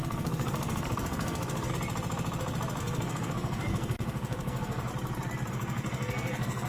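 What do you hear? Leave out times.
Motorized outrigger boat's engine running steadily, a rapid, even pulsing, as the boat tows a floating raft restaurant on a rope.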